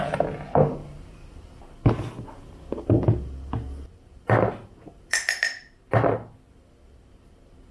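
Kitchenware being handled and set down on a countertop: about seven separate knocks and clinks from a stainless-steel teapot, mugs and ceramic ramekins. A few of the clinks ring briefly about five and a half seconds in.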